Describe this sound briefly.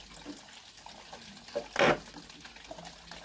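Small steel parts of a lathe cross-slide being handled: a few sharp clicks and knocks as the ball crank handle and the knurled graduated dial are worked off the feed screw.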